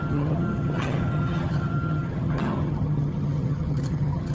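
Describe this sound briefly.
Heavy construction machinery running in a tunnel, with voices in the background and a few sharp knocks.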